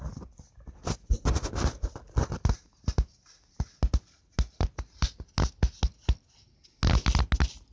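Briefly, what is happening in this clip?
Stiff paintbrush scrubbing grit and rock dust out of a fluorite pocket: bursts of quick, gritty scratching strokes of bristles on rock.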